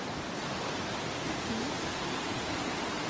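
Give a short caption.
Small waterfall cascading over a rock ledge into a jungle pool: a steady rush of water.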